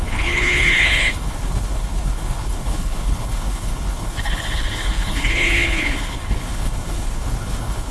When I came home to Nortower Lodges, where I stayed in Shetland for Shetland Wool Week and for the North Atlantic Sheep and Wool conference, I heard a lot of baaing in the fields. I think this was the day when the ewes were separated from their ram lambs and the lambs were sent for meat. It was a lot of baaing, late into the night and I stood for a while and listened before heading to my bed.
Shetland Islands, UK